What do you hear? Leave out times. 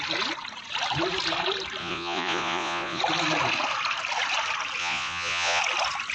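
Small river waves lapping onto a sandy, rocky shore.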